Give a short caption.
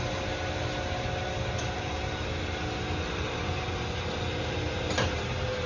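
Hardinge HL-BK toolroom lathe's headstock spindle running under power, a steady mechanical hum with several whining tones.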